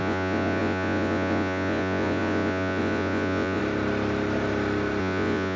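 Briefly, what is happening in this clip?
Motorboat engine running steadily at towing speed.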